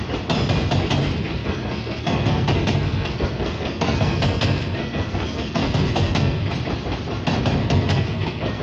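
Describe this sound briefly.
Loaded coal hopper cars of a long freight train rolling over a bridge: a steady low rumble with wheels clattering over rail joints.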